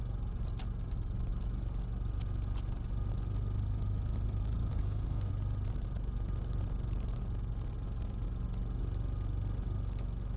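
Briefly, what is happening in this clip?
ATV engine running steadily while the machine drives across a field, its low rumble shifting up and down in steps as the throttle changes.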